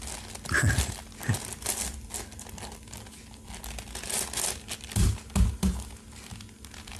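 Plastic layers of a 10x10x10 Rubik's cube clicking and rattling as they are turned by hand, with a sharp clack about a second in and a cluster of clacks about five seconds in.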